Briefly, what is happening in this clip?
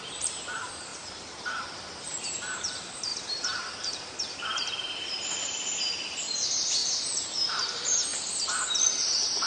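Several birds calling together.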